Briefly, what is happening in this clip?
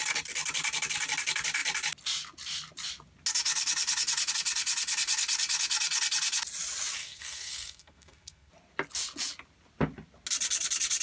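A small flat steel grease-gun part rubbed by hand on sandpaper laid flat, in rapid back-and-forth strokes: three spells of scratchy sanding.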